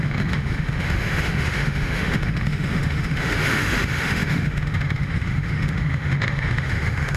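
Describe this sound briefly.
Loud, steady rush of freefall wind buffeting the camera's microphone, a low rumble under a hiss that swells now and then.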